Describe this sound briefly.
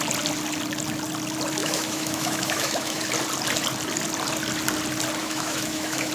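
Small electric trolling motor, rated at 17 lb of thrust, driving a kayak, with water rushing past the hull.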